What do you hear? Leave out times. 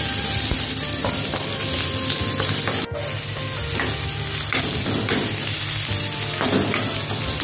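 Sliced shallots and garlic sizzling in hot oil in a wok while being stir-fried, with a steady hiss and a wooden spatula scraping and knocking against the pan.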